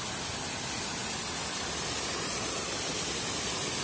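Small waterfall cascading over rocks: a steady, unbroken rush of water.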